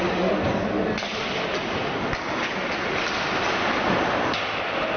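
Live ice hockey play: skate blades scraping the ice and stick and puck clacks, with voices calling out over the noise.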